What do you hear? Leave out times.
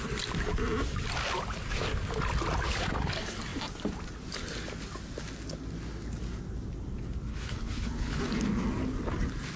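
Steady low rumble of wind on the microphone over a kayak on the water, with scattered clicks and knocks from handling a fishing rod and reel.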